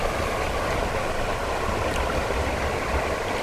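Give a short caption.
Steady rushing of a river's current, with a low rumble underneath.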